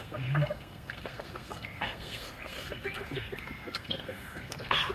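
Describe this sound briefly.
Domestic fowl clucking now and then, with scattered sharp clicks and short crackling noises.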